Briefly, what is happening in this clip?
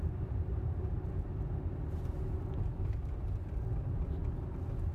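Steady low road and tyre rumble inside the cabin of a Tesla electric car cruising at about 29 mph.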